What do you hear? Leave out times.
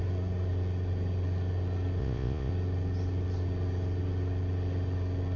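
Mooney M20J's four-cylinder Lycoming engine and propeller at full takeoff power, a loud steady drone that holds its pitch, heard from inside the cockpit as the plane lifts off.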